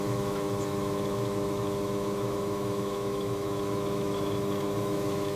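Electric potter's wheel motor running at a steady speed with an even hum.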